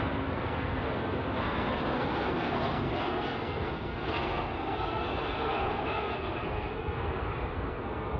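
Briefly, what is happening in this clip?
Landing jet airliner passing close by, a steady engine roar with whining tones that drift slightly lower in pitch as it goes past.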